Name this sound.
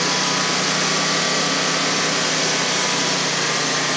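sawmill engine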